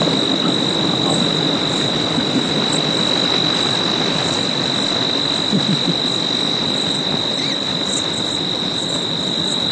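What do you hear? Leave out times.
Evening insect chorus: a steady, high, single-pitched trill that never lets up, with fainter rapid flickering chirps above it.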